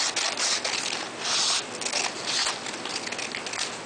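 Scissors cutting lengthwise along a paper strip: a run of short rasping snips and paper rustling, with a few sharp clicks.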